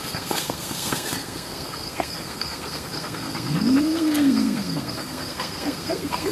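A cat meowing once about three and a half seconds in: a single low call that rises and falls over about a second and a half. Behind it runs a faint, steady, high pulsing chirr like a cricket.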